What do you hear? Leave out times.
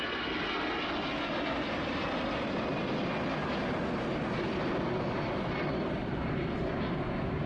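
Airbus A319 twin jet engines at takeoff thrust as the airliner lifts off and climbs away: a loud, steady engine roar.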